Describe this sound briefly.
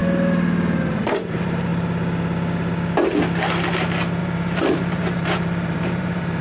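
Concrete cinder blocks knocking as they are set down and stacked, a handful of sharp clunks spread through, over the steady hum of an idling truck engine.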